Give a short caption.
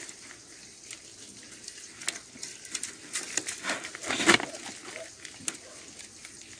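Split carrizo cane strips rustling, scraping and clicking against each other as they are woven into a basket. The sound comes in scattered snaps.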